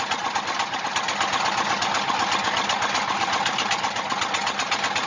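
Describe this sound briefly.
Small engine of a portable water pump running steadily at a fast, even beat, pumping water out of a swamped boat's hull through a hose.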